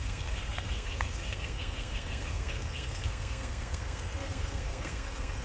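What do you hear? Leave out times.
Steady high-pitched insect drone over a low rumble.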